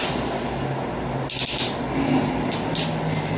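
Light clicking and tapping on a hard wooden floor from a young Belgian Malinois puppy's claws and its food treats as it scrambles after the food. There is one click about a third of half a second in, a quick cluster of clicks near the middle, which is the loudest part, and softer taps after.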